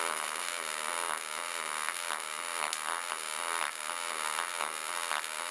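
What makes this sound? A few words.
welding arc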